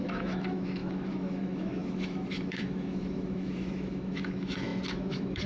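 Black plastic phone-stand parts being handled and fitted together, the arm's ball joint pushed into the phone holder's socket, giving small scattered plastic clicks and rattles. The sharpest click comes about two and a half seconds in, with several more in the second half, over a steady low hum.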